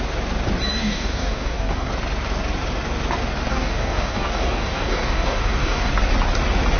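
Car rolling slowly over a potholed, waterlogged road, heard from inside the cabin: a steady low rumble of engine and tyres. A brief higher-pitched sound comes about a second in.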